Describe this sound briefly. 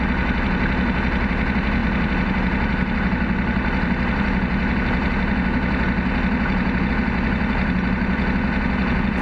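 Lola T70 Spyder's V8 engine idling steadily, heard from on board the car, its pitch holding level throughout.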